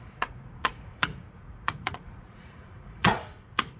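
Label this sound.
knocking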